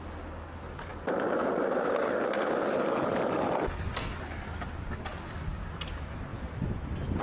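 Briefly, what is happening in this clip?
Skateboard wheels rolling over stone paving and concrete, a rough rolling noise, with sharp clacks of the board striking the ground now and then.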